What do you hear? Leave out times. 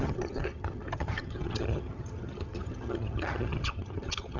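Shell of a large raw, soy-marinated prawn crackling and cracking in short, sharp clicks as it is peeled apart by hand, with chewing of the prawn meat.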